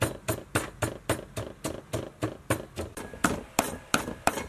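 Wooden pestle pounding a red paste in a mortar, steady quick strokes at about four a second, with the last few strokes louder and a little more spaced out.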